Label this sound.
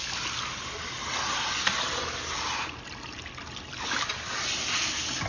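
water spray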